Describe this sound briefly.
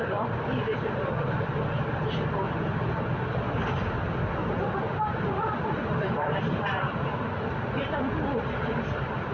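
Interior running noise of a Solaris Urbino 8.9 city bus on the move.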